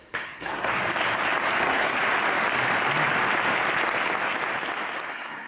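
Audience applauding: a few first claps, then full, dense applause from about half a second in, which cuts off abruptly near the end.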